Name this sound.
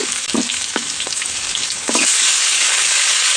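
stir-frying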